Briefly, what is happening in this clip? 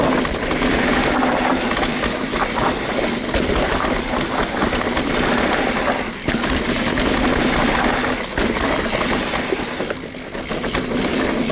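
Mountain bike ridden down a dirt trail: knobby tyres rolling over dirt and roots, with the bike rattling and clattering continuously over the bumps.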